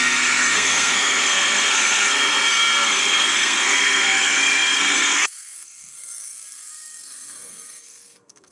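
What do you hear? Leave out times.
Angle grinder spinning up and cutting through a rusted, seized anti-roll bar bolt.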